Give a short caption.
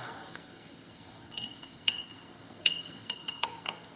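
A metal spoon clinking and tapping against a cut-glass tumbler and a steel bowl while spooning crushed Oreo crumbs into the glass.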